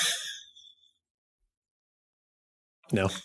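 A person's breathy exhale fading out within the first second, then dead silence for about two seconds before a voice comes back in.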